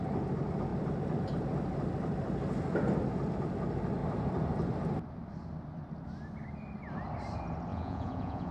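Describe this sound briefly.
Small diesel shunting locomotive running steadily as it moves a goods wagon along the track, with a few short squeaks and clicks from the wheels.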